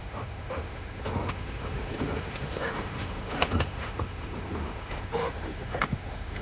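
A pit bull sniffing around wet creek rock, with scattered small clicks and scuffs as she moves, over faint trickling creek water.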